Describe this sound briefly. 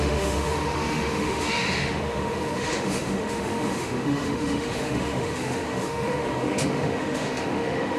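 A Hamburg U-Bahn train running on the line, a steady rumble with occasional clicks from the wheels on the rails.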